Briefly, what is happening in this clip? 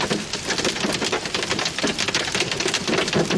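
Heavy hail pelting down, a dense rain-like clatter of countless hailstones striking the ground, road and vehicles.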